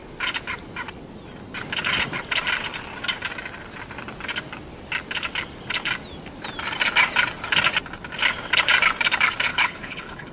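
Caracaras calling at a carcass in quick rattling runs. The calls come in several bouts, with the loudest stretch in the second half.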